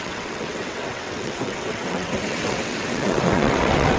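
Sea surf washing on the beach with wind buffeting the microphone, the noise swelling louder near the end.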